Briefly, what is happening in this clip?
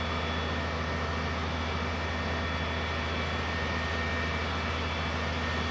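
Heavy engine running steadily with a deep hum over a wash of noise.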